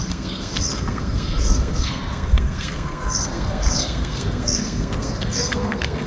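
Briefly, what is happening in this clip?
Kitten chewing wet cat food from a plastic dish with soft clicks and smacks, while small birds chirp again and again in the background over a low steady rumble.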